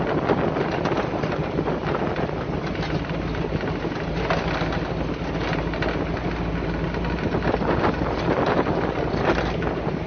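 Vehicle engine running steadily at low speed while driving over a rough dirt track, with frequent small knocks and rattles from the body bumping along.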